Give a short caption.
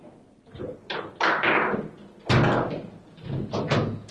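Table football in play: the ball struck by the plastic figures and knocking around the table as the rods are worked, a run of irregular sharp clacks and knocks.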